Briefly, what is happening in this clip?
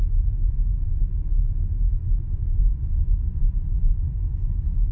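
Steady low rumble of a car's tyres and engine heard from inside the cabin while driving on a highway.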